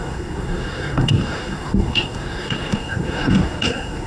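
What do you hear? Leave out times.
A metal teaspoon clinking against a mug and other crockery while tea is made by feel.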